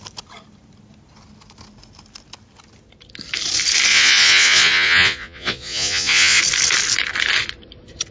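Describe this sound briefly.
A utility knife blade shaves thin flakes off a dry bar of white soap in light, quiet scraping strokes.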